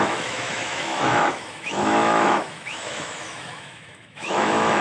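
Electric rotary hammer boring a hole through a wall, run in bursts: it is running as the sound opens, stops about one and a half seconds in, then is triggered twice more for short runs, its motor whine rising as each burst starts.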